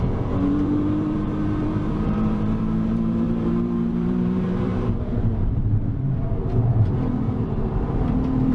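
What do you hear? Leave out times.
Nissan 350Z's 3.5-litre VQ35HR V6 heard from inside the cabin, pulling hard at high revs, its pitch climbing in long rises through the gears.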